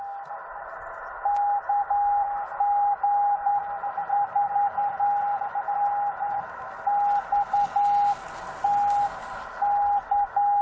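Morse code from a Yaesu FT-891 shortwave transceiver: one steady beep keyed on and off in dots and dashes over band-limited receiver hiss, a station sending slowly. Sharp clicks with short bursts of the same tone come near the start and again near the end.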